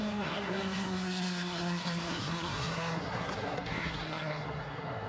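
A group of historic single-seater racing cars passing one after another at speed, their engines loud and overlapping. The sound eases slightly near the end as the pack moves away.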